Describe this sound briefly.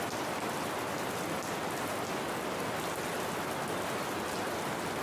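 Steady rain falling: an even hiss with a constant fine ticking of individual drops.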